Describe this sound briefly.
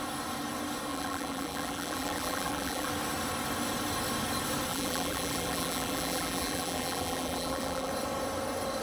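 An Industrial Brownhoist 250-ton railroad wrecking crane running steadily as its boom is lowered, a continuous machinery drone with steady tones.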